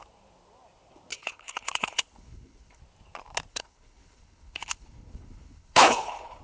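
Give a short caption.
Heckler & Koch VP9 9mm pistol fired in quick pairs.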